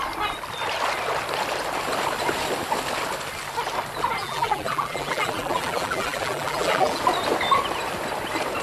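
African wild dogs splashing and wrestling through shallow water, with many short, high-pitched chirping calls from the pack.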